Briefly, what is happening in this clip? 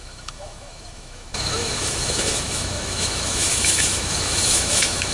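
Field ambience with insects chirping steadily.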